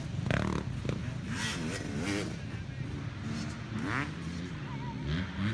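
Small youth dirt bike engines running and revving, their pitch rising and falling as the bikes ride over the jump, with voices talking.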